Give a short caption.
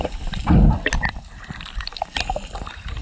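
Underwater recording of water movement and handling: irregular clicks, knocks and low thumps.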